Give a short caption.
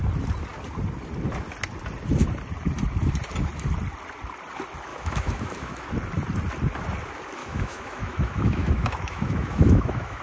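Sticks and branches being pulled and pried out of a beaver dam with a long-handled tool: scattered sharp cracks and knocks, with splashing. Behind them water rushes steadily through the dam, and wind buffets the microphone in low gusts.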